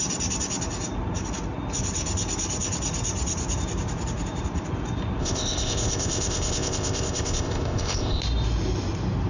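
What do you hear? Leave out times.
Colouring pen scratching back and forth on paper in quick shading strokes, with short pauses between strokes.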